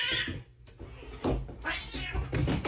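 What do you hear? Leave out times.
A cat yowling.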